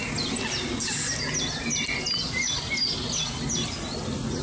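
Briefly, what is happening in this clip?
Lakeside ambience with songbirds singing.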